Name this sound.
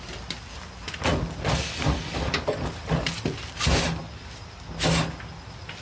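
rag wiping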